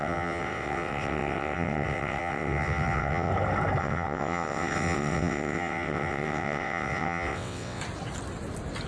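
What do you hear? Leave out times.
A steady rush of falling water from a waterfall.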